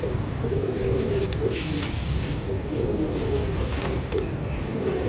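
Domestic pigeons cooing, one low rolling coo after another, with a light click or two.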